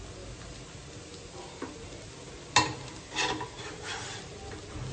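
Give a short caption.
Dosa frying with a faint steady sizzle on a nonstick tawa, while a spatula scrapes and taps on the pan.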